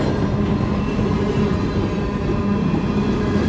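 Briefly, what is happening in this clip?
Freight train's coal cars rolling past, a steady rumble of steel wheels on rail with faint ringing tones held underneath.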